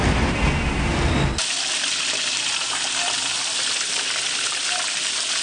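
Food sizzling in hot oil in a pan, a steady high hiss that cuts in abruptly a little under one and a half seconds in, after a low rumble.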